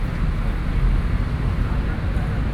Old man playing croquet, Sony PCM D50 + Soundman OKM II